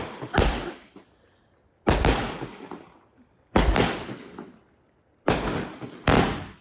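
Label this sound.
fireworks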